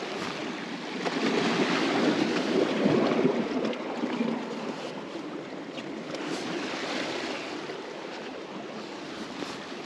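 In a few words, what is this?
sea waves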